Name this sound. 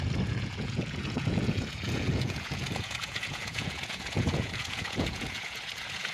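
water splashing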